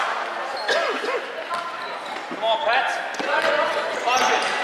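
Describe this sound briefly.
A basketball bouncing on a hardwood gym floor, with sneakers squeaking in short high chirps as players scramble and run.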